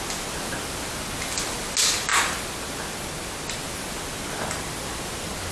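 A steel bar clamp being worked by hand as it is tightened: a short scrape about one and a half seconds in, a sharp click just after, and a duller knock near the end.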